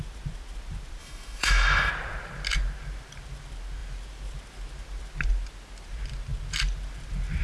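A single shotgun shot about a second in, with a short echoing tail, followed by a few lighter sharp clicks.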